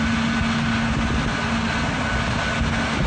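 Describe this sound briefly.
Self-propelled railway maintenance-of-way machine travelling along the track, its engine running with a steady drone that grows louder as it comes closer.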